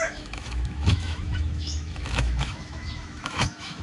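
A rooster's crow trails off at the very start. Then a low rumble runs under scattered clicks and taps from hands working raw ingredients into a rabbit carcass on banana leaves.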